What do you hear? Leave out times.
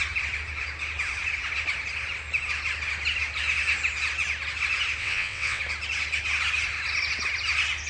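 A large flock of birds calling all together overhead, a steady dense mass of many overlapping calls with no single voice standing out.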